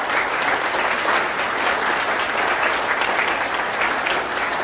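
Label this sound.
audience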